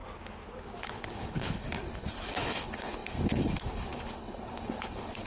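A scatter of sharp clicks and knocks amid rustling handling noise, the loudest few about two-thirds of the way through and a quick cluster near the end.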